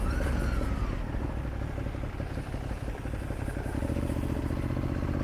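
Ducati Monster 821's 821 cc L-twin engine running at low revs as the motorcycle rolls slowly, a steady low throb that picks up a little near the end.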